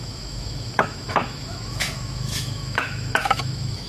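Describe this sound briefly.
A chisel struck into a bamboo pole to cut a notch: sharp knocks in irregular groups with long pauses between them.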